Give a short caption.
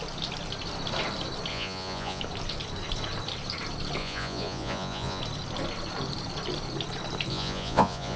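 A steady rushing like running water.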